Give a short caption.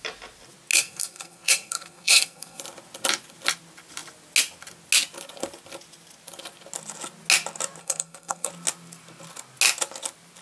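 Irregular sharp metallic clicks and clinks, a dozen or more, with soft scraping and rustling between: small steel planetary gears and parts being worked out of a Crown 18V cordless drill's plastic gearbox housing and set down.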